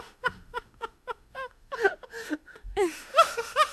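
Several people laughing in quick, repeated bursts, growing louder and overlapping toward the end.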